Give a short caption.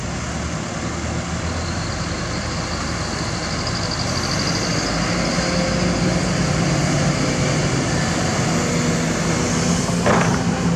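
Kobelco SK200 hydraulic excavator's diesel engine running under load as it digs.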